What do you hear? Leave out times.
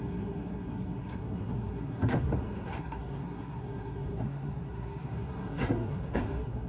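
Peterbilt garbage truck with a New Way rear-loader body idling while recycling carts are tipped into its hopper, with a steady engine drone. Over it come repeated loud bangs of plastic carts against the hopper and the clatter of recyclables dropping in.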